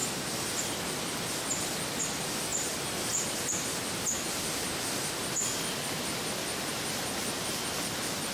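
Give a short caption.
Steady outdoor background hiss under a faint, constant high-pitched whine.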